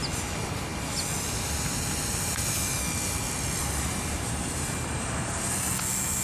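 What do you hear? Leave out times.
Radio-controlled model aerobatic plane flying by.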